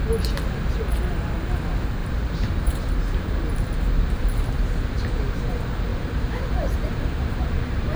in the Large collection of residential areas, traffic sound, Several women are chatting, Binaural recordings, Sony PCM D100+ Soundman OKM II